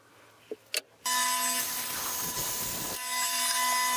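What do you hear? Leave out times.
Bench bandsaw cutting a wooden handle blank: a dense hiss of the blade through the wood with a steady high tone.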